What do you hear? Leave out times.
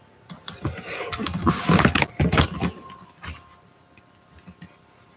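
Close-up handling noise at the device's microphone.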